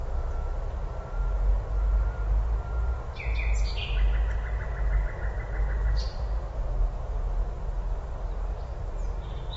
Schloßpark Buch, Berlin, Deutschland - park ambience /w Nightingale and distant traffic noise
park ambience with a quite elaborated nightingale, distant traffic noise
(Sony PCM D50, DPA4060)